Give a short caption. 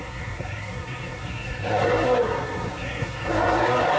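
Diesel locomotive's multi-note air horn blowing a grade-crossing signal as the train approaches: five blasts, the fourth short and the last held on. A low locomotive engine rumble runs underneath.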